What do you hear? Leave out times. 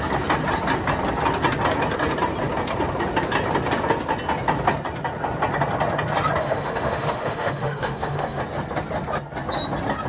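Caterpillar D6N LGP crawler dozer running and travelling: its diesel engine runs steadily under the clank and squeal of its steel tracks.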